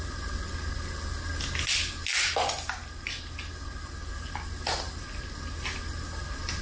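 Cooked lobster shell being cracked and picked apart by hand: a cluster of sharp cracks and crunches about one and a half to two and a half seconds in, a single crack about four and a half seconds in, and a few fainter snaps, over a faint low hum.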